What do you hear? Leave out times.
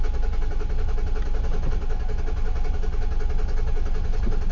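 2008 Nissan Quest's 3.5-litre V6 cranking over steadily on the starter without catching, the crank-no-start fault being diagnosed. Under it the fuel pump whines, really loud.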